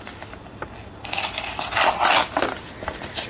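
Paper envelope rustling and crinkling as it is handled, loudest a little past halfway through, with a few small clicks and taps around it.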